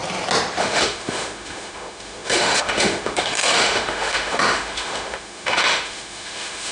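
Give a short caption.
Milling machine running as an end mill cuts a pocket in a pine block: a steady whine with several tones that step up and down.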